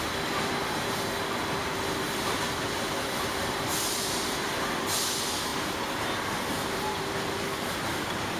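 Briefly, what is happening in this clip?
Steady din of a washing-powder filling and packing line, its machines and conveyor belts running.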